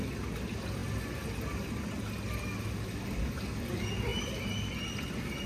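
Outdoor ambience: a steady low rumble with faint, scattered distant voices.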